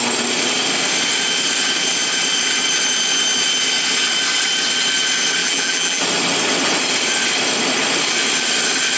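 Bandsaw running and cutting a curve through a stack of two pine boards: a loud, steady saw noise with a high whine of several steady tones over it.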